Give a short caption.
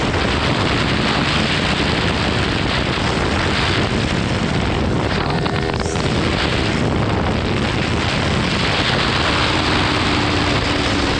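Heavy wind rush on the microphone of a Kawasaki Ninja 400 at highway speed, with the bike's parallel-twin engine running underneath.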